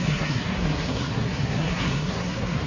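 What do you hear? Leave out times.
Steady ambience of an indoor swimming pool: a continuous low rumble with water lapping around the bodies in the pool.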